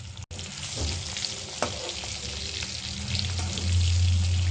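Hot oil sizzling and crackling around whole boiled, spiced potatoes shallow-frying in a kadhai, with a slotted spatula turning them and a sharp click about two seconds in. A low hum grows stronger in the second half.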